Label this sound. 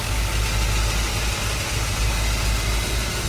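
car engine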